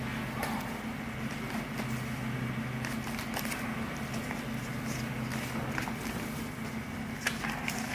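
Paper cards and envelopes being handled and leafed through: faint scattered rustles and light clicks over a steady low hum.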